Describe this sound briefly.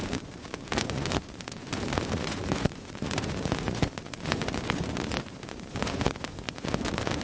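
Cassini's Radio and Plasma Wave Science instrument recording of the crossing of Saturn's ring plane, played as sound: a dense crackle of pops and clicks over a rushing hiss, swelling and easing in loudness. The pops are dust grains from the rings striking the spacecraft and its antennas.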